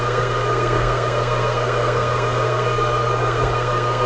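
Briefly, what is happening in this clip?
ZimaCube NAS prototype running, its cooling fans giving a quiet steady whir with a thin constant whine and a low hum beneath.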